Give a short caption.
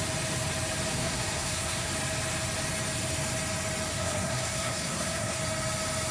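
Helicopter heard from inside the cabin during lift-off and climb.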